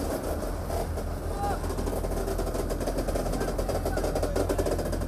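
Indistinct chatter of several workers over a steady low hum of running machinery.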